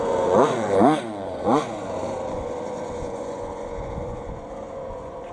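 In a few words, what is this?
RC car engine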